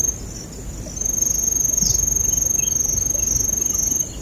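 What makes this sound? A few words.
insect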